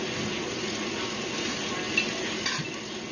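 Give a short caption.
Spoons and forks clinking and scraping on plates as people eat, a few sharp clicks scattered through, over a steady background hiss.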